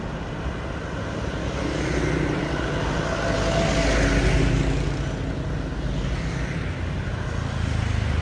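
Road traffic passing: motorbikes, a truck going by about three and a half seconds in and a car near the end, over a steady low rumble.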